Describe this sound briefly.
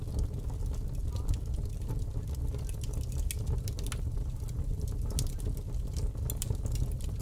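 Fire crackling: many small, sharp pops and crackles scattered over a steady low rumble.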